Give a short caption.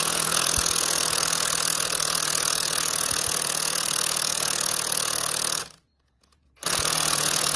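Cordless power driver spinning bolts in through a long extension on a Mazda MX5 engine block.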